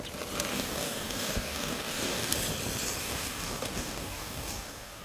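Prime rib roast searing over a hot charcoal fire on a kettle grill: a steady sizzling hiss with faint crackles as dripping fat flares up in open flames.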